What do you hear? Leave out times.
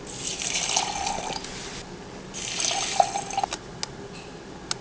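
A metal spoon clinks a few times against a glass jar.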